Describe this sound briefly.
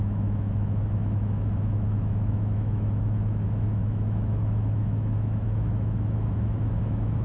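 Cabin sound of a Ford Ranger pickup on the move, heard from the driver's seat.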